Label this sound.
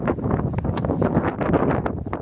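wind noise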